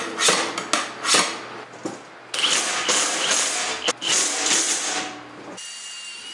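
A hand file rasping along the cut edge of a steel sheet in about four strokes, then a cordless drill boring through sheet metal. Near the end the drill spins with a steady whine.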